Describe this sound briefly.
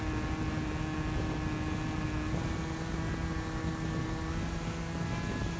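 Electric motor and pusher propeller of a Bixler foam RC plane running steadily in flight, heard from on board with wind rushing past the microphone; its hum dips and rises slightly in pitch now and then as the throttle changes.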